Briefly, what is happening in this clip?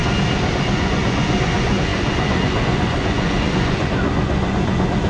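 Grain auger running steadily, conveying soybeans out of the storage bin as it is emptied.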